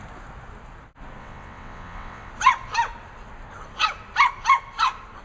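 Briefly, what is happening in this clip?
Lhasa Apso puppy barking: two quick, high barks.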